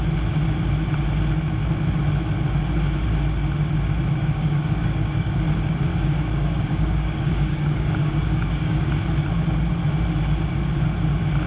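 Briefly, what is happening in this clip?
Piper PA-25-235 Pawnee's six-cylinder Lycoming O-540 engine and propeller running steadily in flight, a continuous loud drone heard from inside the cockpit.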